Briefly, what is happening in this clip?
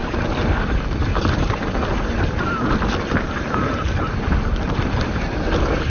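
Mountain bike ridden fast down a dirt forest singletrack: steady wind buffeting on the microphone and tyres rolling over dirt, with frequent knocks and rattles from the bike over bumps.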